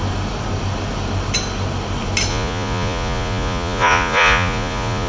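A metal spoon clinks as boiled rice is spooned from a bowl into a drinking glass: two light clinks, then two sharp ringing clinks close together about three and a half seconds in.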